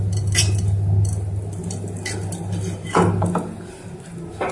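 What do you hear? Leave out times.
A plastic syringe knocking and scraping against a small aluminium pan while melted lip balm is drawn up.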